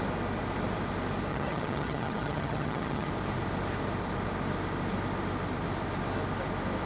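A bus engine running steadily, a constant low hum under an even rush of noise.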